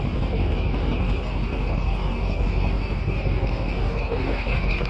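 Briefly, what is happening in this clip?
The passenger launch's marine diesel engine running steadily on a test run, a continuous low rumble with a fast, even firing beat.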